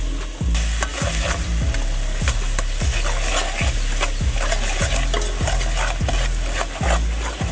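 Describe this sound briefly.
Spice paste frying in oil in an aluminium pot, sizzling while a metal ladle stirs and scrapes it against the pot.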